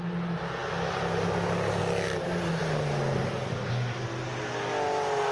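Mercedes C 63 AMG estate's V8 engine running past on the track, a low drone that sinks slowly in pitch. About four and a half seconds in, another car's engine comes in, rising in pitch.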